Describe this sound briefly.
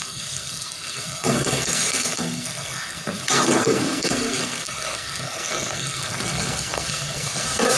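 A metal spoon stirring and knocking against a metal cooking pot as it turns a block of instant noodles in hot water, with a steady hiss underneath.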